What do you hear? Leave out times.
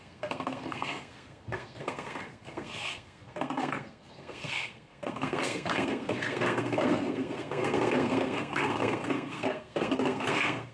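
Small balls bouncing and clattering, a long run of irregular knocks.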